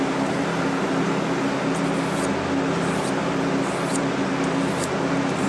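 Box fan running with a steady hum. From about halfway through come five or six faint, brief scrapes as a small pocketknife blade is drawn lightly across a ceramic sharpener.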